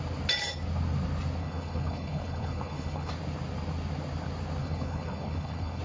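Pot of tom yam soup boiling on a lit gas stove burner: a steady low hum and rushing, with one sharp clink about half a second in and two faint ticks a little after the middle.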